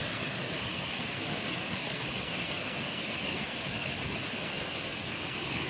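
A large waterfall in heavy flow pouring into its plunge pool close by: a steady, even rush of falling and churning water.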